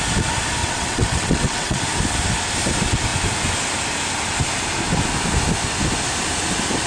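Wind blowing across the camera microphone: a steady rushing noise with low, irregular gusty rumbles that come and go.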